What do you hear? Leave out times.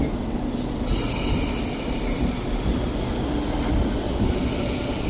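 MTR East Rail line MLR electric train running into the platform and slowing, with rumbling wheels and a steady hum.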